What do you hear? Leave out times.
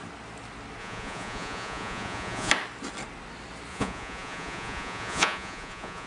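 Kitchen knife cutting strawberries on a cutting board.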